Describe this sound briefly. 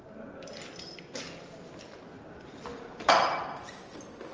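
Rustling and clattering from a backpack and a crumpled sheet of paper being handled at a classroom desk, with several knocks.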